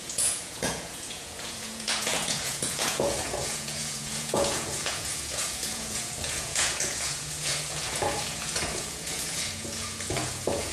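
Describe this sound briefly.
Chicken pieces frying in hot oil in a non-stick pan until golden brown: a steady sizzle with scattered crackles of spitting oil. A wooden spatula stirs and scrapes them now and then.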